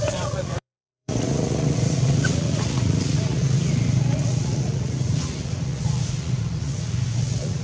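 A steady low engine hum, like a motor vehicle idling, with people's voices faintly over it; the sound drops out completely for about half a second, about a second in.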